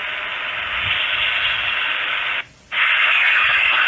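Radio-style static hiss from a TV spirit box app playing through a smartphone's speaker. It cuts out for a moment about two and a half seconds in, then comes back louder.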